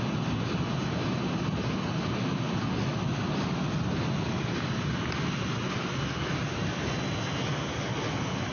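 Steady, unbroken mechanical drone, like machinery or a fan running, with a faint high whine over it.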